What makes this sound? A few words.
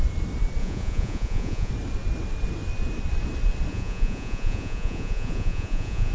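background noise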